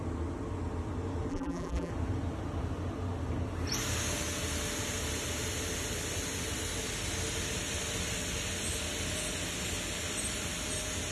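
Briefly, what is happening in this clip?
Genitec GAM330 PCB router at work: a low machine hum.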